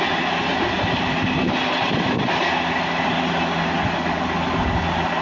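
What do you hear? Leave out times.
Passenger train running away down the line: steady wheel-and-rail rumble with a few sharp clacks over the rail joints.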